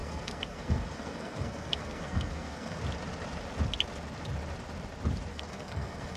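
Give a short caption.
Heavy rain drumming on a car's roof and windshield, a dense steady hiss.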